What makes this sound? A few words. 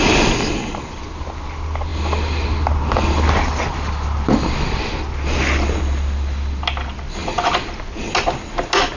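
parts handling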